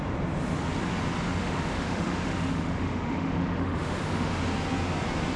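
Steady, unbroken low rumble of outdoor city background noise, with no distinct events.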